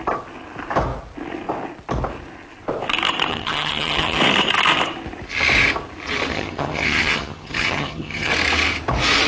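Saws and tools working wood: knocks at first, then a dense stretch of scraping, then even rasping saw strokes a bit under a second apart from about five and a half seconds in.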